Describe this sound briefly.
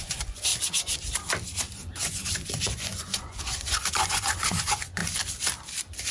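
Vikan wheel brush scrubbing the foam-coated face of an alloy wheel, a quick irregular run of bristles rubbing over the spokes and rim.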